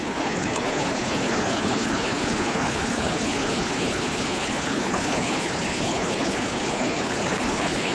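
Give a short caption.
Tsunami water surging through a harbour and pouring over a quay wall: a steady, loud rush of turbulent water.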